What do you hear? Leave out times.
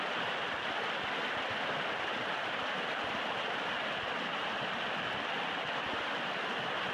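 Shallow, rocky river rushing steadily over stones in riffles.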